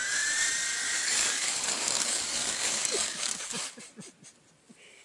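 Small toy RC helicopter with twin stacked rotors spinning up: its electric motor gives a whine that rises in pitch and then holds, over a loud rotor whir. The sound stops about four seconds in as the helicopter tips over into the grass, leaving a few faint ticks.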